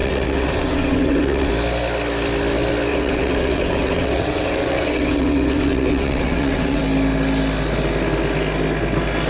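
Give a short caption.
A small wood lathe runs with a steady hum while sandpaper is held against the spinning hardwood vase blank.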